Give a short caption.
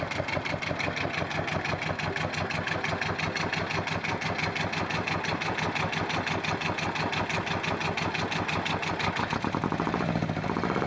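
Isuzu 2AB1 two-cylinder marine diesel idling on a test run, its firing pulses steady and even.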